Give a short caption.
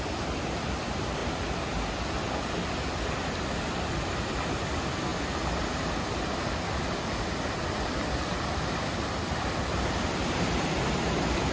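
Mountain stream rushing over boulders and small cascades.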